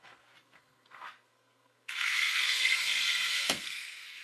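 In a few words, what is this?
toy helicopter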